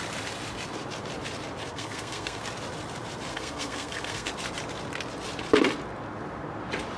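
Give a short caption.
Small fire burning a foam toy and plastic packets.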